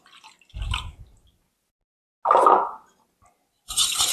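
Milk poured into a stainless steel bowl of raw eggs, heard as one short splash about two and a half seconds in, after a few faint knocks. Near the end a whisk starts scraping around the metal bowl.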